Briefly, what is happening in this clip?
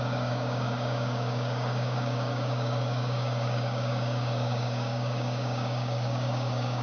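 Diesel engine of a Hino dump truck loaded with stone, labouring up a long steep grade in a steady low drone.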